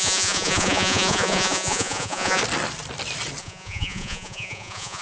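Large squash leaves rustling and brushing close against the microphone as it pushes through the plants, loudest in the first three seconds. A few faint bird chirps come about four seconds in.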